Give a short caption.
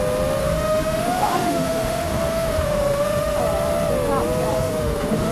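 FPV quadcopter's electric motors and propellers whining, the pitch wavering up and down as the throttle changes while it comes in to land.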